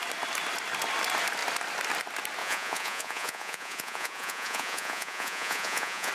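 Large crowd applauding, dense clapping from many hands that eases off a little near the end.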